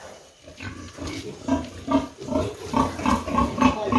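Pigs grunting in short, quick, repeated grunts, about three a second, getting louder toward the end.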